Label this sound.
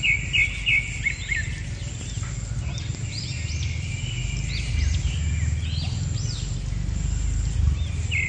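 bird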